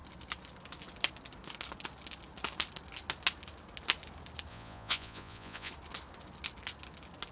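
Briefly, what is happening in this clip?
Bonfire of scrap wood and old shed timber crackling, with many sharp, irregular snaps and pops.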